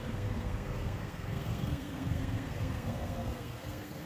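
Motorbike engine running at low speed in slow-moving traffic, with steady road and traffic rumble.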